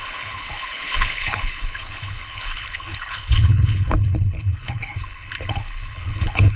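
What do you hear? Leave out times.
Muffled underwater sound of a spearfisher swimming: water surging and sloshing against the camera in uneven waves.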